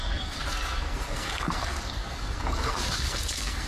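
Wind buffeting the microphone in a steady low rumble, over the even rush of river water, with a few brief clicks.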